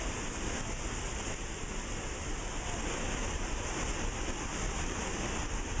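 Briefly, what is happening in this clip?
Floodwater rushing out of the open spillway gates of Gavins Point Dam on the Missouri River: a loud, steady roar of churning water.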